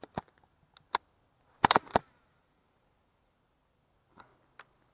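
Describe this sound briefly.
Irregular sharp clicks and knocks of small hard objects.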